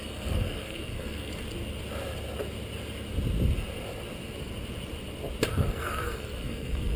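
Mountain bike rolling along a paved road: a steady low rumble of tyres and wind on the camera microphone, with a sharp click about five and a half seconds in.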